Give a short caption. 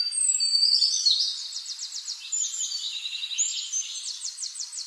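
A songbird singing.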